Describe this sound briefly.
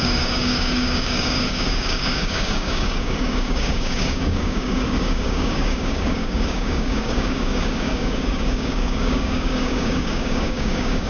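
Inside the cabin of a KSRTC ordinary bus driving at speed: steady engine drone and road noise.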